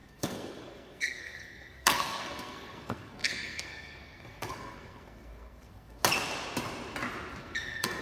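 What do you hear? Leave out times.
Badminton rally.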